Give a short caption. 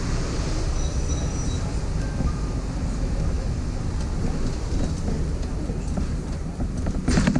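Diesel engine of an articulated DAB city bus running under way, heard from the driver's cab, its note rising and falling with the throttle.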